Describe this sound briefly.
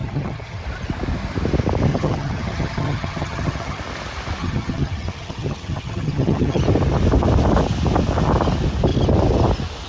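Beach ambience: small waves washing onto the sand and wind gusting on the microphone, swelling several times.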